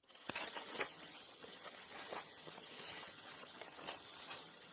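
Forest insects chirring in a steady, high, unbroken tone that drops out for a moment at the very start. Under it come a few soft scrapes of a knife digging in damp leaf litter.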